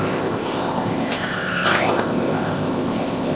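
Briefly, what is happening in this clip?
Small handheld torch hissing steadily as its flame is passed over wet poured acrylic paint, popping surface bubbles and bringing up cells.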